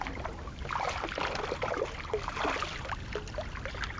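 Water splashing irregularly as a hooked bass thrashes at the surface while it is being landed.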